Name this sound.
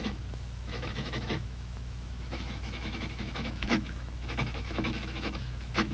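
breathing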